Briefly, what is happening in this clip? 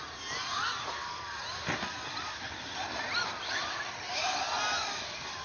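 Large-scale radio-controlled off-road buggies and trucks racing on a dirt track: several motors whining, each rising and falling in pitch again and again with the throttle.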